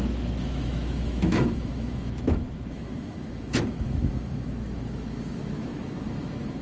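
A few sharp knocks and thumps inside a truck cab over a low steady rumble; the rumble cuts out at the loudest knock, about two seconds in.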